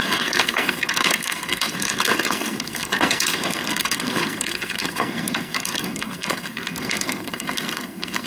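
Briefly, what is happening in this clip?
Irregular plastic clicks and knocks as the parts and joints of a large Masterpiece Ultimate Bumblebee Transformers figure are handled and moved during transformation.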